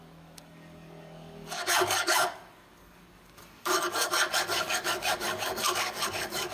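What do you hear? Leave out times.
A bench grinder runs in two long stretches.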